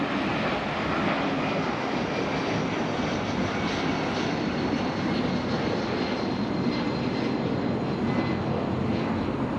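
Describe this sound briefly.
Korean Air Airbus A380's four turbofan engines running at taxi power: a steady, loud jet roar.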